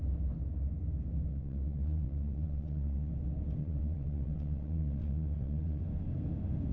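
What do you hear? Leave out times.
On-board running noise of a four-wheeled Czech railcar trailer on the move behind a Class 811 diesel railcar: a steady low rumble of wheels on track and the diesel, very noisy, with a few light clicks.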